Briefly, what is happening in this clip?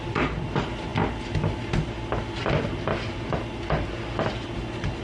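Hands pressing cookie-bar dough into a ceramic baking dish.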